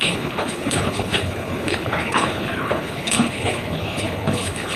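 Fingers mixing rice with dal on a stainless steel plate: faint, scattered light clicks of fingertips and rice against the steel, at irregular intervals.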